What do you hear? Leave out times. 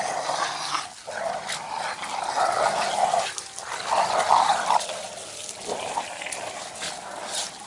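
Several dogs growling as they tug together at a plastic tug ball.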